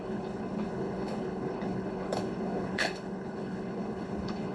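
Spice containers being handled at a kitchen counter: a couple of faint taps and one sharp click about three seconds in, over a low steady hum.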